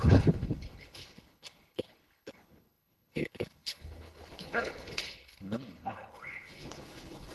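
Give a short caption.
Parrots making short calls and speech-like mutterings in several separate bursts.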